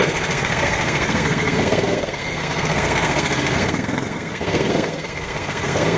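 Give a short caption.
Go-kart engine running hard.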